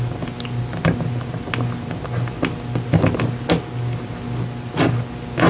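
Scattered faint clicks and taps of hard plastic as a Marvel Legends Spider-Man action figure is handled and its arm posed, over a low steady hum.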